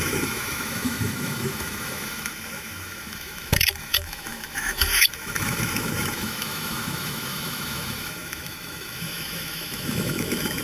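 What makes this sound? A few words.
scuba bubbles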